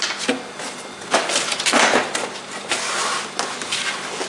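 Clear plastic bag crinkling and rustling as it is handled, with irregular crackles and a few sharp clicks.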